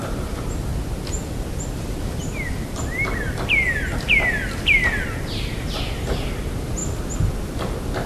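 A bird calling in the background: a run of about five quick whistled notes that each slide downward, in the middle of the stretch, with thin high chirps scattered around them, over a steady low background hum.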